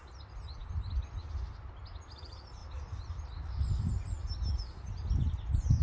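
Birds singing and chirping, with a low, gusting rumble of wind on the microphone that grows stronger from about three and a half seconds in.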